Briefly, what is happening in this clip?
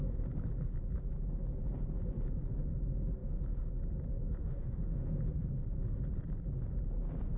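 Wind buffeting the microphone of a bicycle-mounted camera on a fast downhill ride: a loud, steady low rumble.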